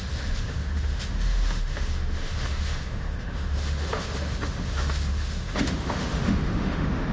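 Moscow Metro 81-775/776/777 'Moskva-2020' train heard from inside the car at a station: a steady low hum from the train's equipment, with a few faint clicks.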